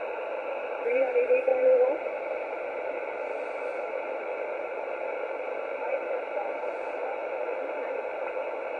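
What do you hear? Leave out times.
SELCAL selective-calling tones over an HF upper-sideband air-traffic channel, heard through a shortwave receiver.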